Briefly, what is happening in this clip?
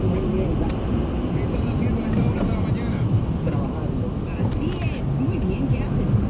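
Steady low road and engine rumble inside a moving car's cabin, with indistinct voices talking over it.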